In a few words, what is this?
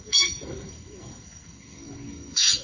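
shrike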